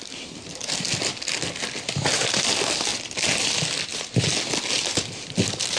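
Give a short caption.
Plastic wrapping being cut and torn off a cardboard box, crinkling and rustling in irregular bursts with small clicks and knocks of the box being handled.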